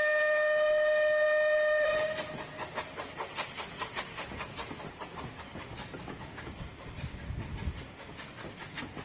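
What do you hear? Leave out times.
Bulleid Light Pacific steam locomotive working hard with a steady chuffing exhaust.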